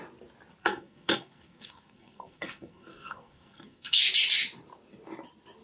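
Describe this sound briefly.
Metal fork clinking against a glass bowl a few times.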